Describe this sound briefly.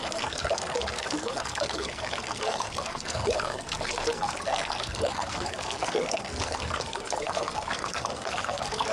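Brook babbling steadily: a dense, unbroken run of small trickles and gurgles of running water.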